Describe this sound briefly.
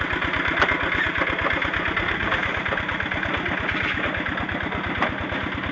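Small stationary engine running steadily with an even pulse. It belt-drives a rotating drum mill that tumbles ore rock to grind it.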